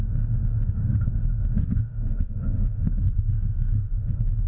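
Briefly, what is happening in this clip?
Steady low rumble of a dog-drawn rig's wheels rolling fast over a dirt trail, mixed with wind buffeting the camera microphone.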